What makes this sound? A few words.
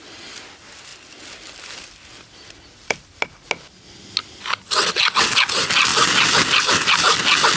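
ferro rod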